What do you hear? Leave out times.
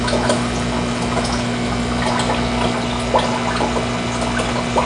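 Aquarium water trickling and dripping with many small scattered plinks, over a steady low hum from the tank's pump or filter.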